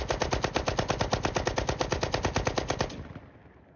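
Shortened RPK light machine gun (7.62×39 mm) firing one long full-automatic burst at about ten shots a second. The burst stops about three seconds in, and its echo dies away.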